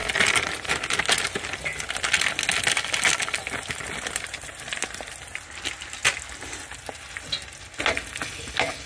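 Eggs sizzling in a nonstick frying pan as cooked sausage crumbles are tipped onto them. About eight seconds in, a spatula starts clicking and scraping against the pan.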